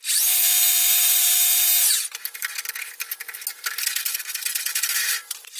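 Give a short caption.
Metal lathe running with a brass rod spinning in its chuck while it is drilled and turned: a steady machine whine with several held tones.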